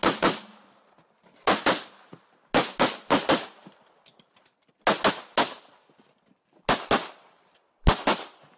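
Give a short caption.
Gunshots fired in quick strings during a practical-shooting stage: about twenty loud shots in groups of two to five.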